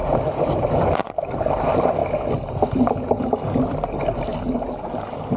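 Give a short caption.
Water rushing and splashing along the hull of a Stealth 457 fishing ski as it is paddled at speed through open-sea chop, with the paddle blades splashing in and out on each stroke.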